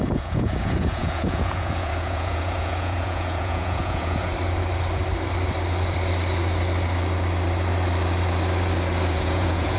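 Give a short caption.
New Holland T8050 tractor's six-cylinder diesel engine running steadily under load while pulling a disc cultivator through the soil, growing louder as the tractor comes close and passes.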